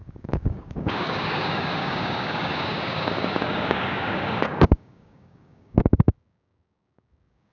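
Loose bulk load sliding out of a tipping trailer: a steady rushing noise for about three and a half seconds that stops abruptly, with scattered knocks around it and a quick run of five or six sharp knocks about a second after it ends.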